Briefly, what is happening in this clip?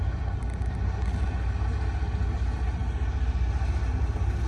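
A fishing boat's engine runs with a low, steady rumble. It grows gradually louder as the boat comes in at slow speed and draws near.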